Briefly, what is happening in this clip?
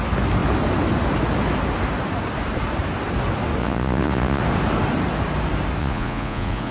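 Small waves breaking and washing up a sandy beach.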